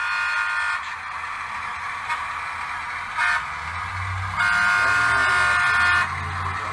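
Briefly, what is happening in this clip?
The DCC sound decoder in an HO-scale Galloping Goose model plays a recorded Pierce-Arrow horn.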